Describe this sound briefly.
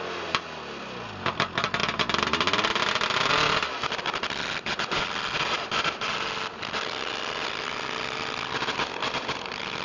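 Vintage snowmobile's two-stroke engine, just after its fuel pump membrane and gasket were refitted in the right order.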